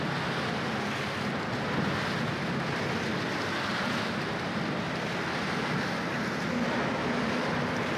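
Steady machinery noise of a potato chip processing line with a low hum, while a rotating stainless-steel drum tips fried potato chips into a steel bin, the chips pouring and rustling in a continuous rush.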